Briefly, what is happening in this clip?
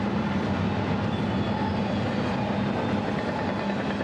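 Double-stack container cars of a freight train rolling steadily past: the running noise of steel wheels on rail, with a steady low hum.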